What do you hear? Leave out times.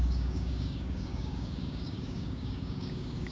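Outdoor ambience with birds calling.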